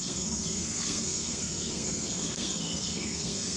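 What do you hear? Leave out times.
Steady high-pitched drone of insects, with a few sharp clicks standing out.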